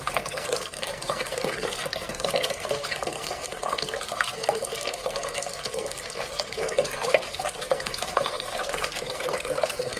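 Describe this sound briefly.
Small submersible-pump fountain's water jet splashing steadily back into a basin of water.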